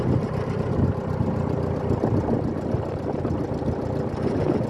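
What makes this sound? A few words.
tractor engine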